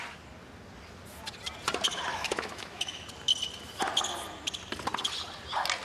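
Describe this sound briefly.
Tennis ball struck by racquets and bouncing on a hard court during a rally, a string of sharp pops.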